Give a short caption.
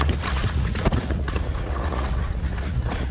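Wind buffeting a skier's camera microphone in a steady low rumble while skis run over groomed snow.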